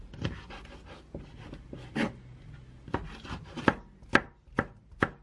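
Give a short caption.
A chef's knife cutting on a wooden chopping board.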